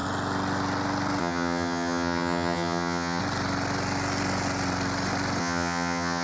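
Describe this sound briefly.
Walk-behind gasoline lawn mower, the front of its deck cut away, running steadily under load as it cuts through tall grass.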